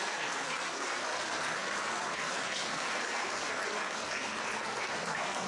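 Audience applauding steadily: a dense mass of hand claps.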